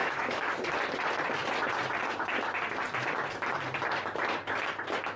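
A small audience applauding, a dense patter of many hands clapping at the end of a talk.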